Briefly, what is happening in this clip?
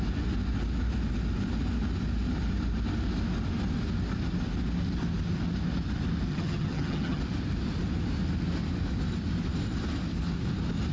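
A freight train passes close by.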